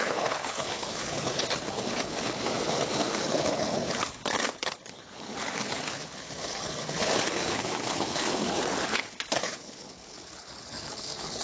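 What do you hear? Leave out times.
Skateboard wheels rolling over concrete and pavement, broken by many sharp clacks of the board hitting the ground. The rolling noise starts and stops abruptly several times.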